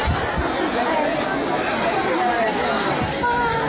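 Indistinct chatter of many people talking at once in a large room, with two short low knocks in the first second.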